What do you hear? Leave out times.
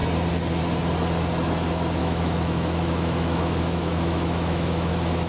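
Light propeller plane's piston engine and propeller running at a steady cruise, heard inside the cockpit as an unchanging low drone with a hiss of airflow over it.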